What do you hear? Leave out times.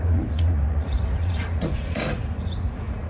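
Glass tea glasses, china saucers and teaspoons clinking as tea is poured from a samovar and served: a string of light, separate clinks.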